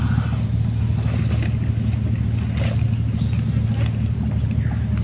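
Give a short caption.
Outdoor natural ambience: a steady high insect drone, with short rising chirps now and then, over a low steady hum.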